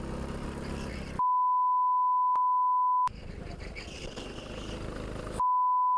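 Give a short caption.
Kart engine at full throttle.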